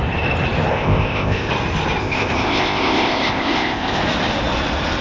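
Engines of two EA-18G Growler jets and an F4U Corsair flying past in formation: a loud, steady rush of engine noise with a faint whine that slides slowly down in pitch.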